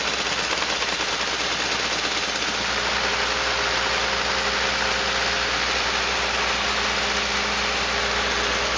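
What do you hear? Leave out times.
Engine of a small rail-mounted track maintenance machine running steadily, with a few brief dips in the sound.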